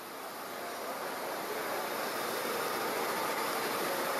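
3636 CNC router jogging along its X axis, its stepper-driven gantry running with a steady mechanical noise that grows gradually louder.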